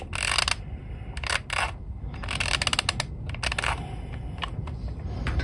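Handling noise: scattered light clicks and short rustles as a tool and small plastic model parts are picked up and moved about on a cutting mat.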